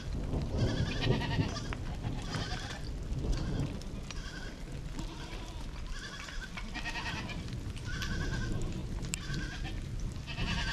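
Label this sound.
goat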